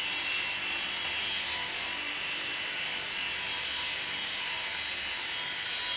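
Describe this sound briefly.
Table saw ripping a long, narrow wooden board along the rip fence: a steady, high-pitched blade noise through the cut.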